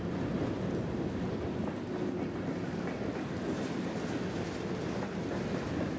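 Norfolk Southern freight train's cars (covered hoppers, boxcars and tank cars) rolling steadily past at close range: a loud, continuous rumble of wheels on rail with light clicks over the rail joints.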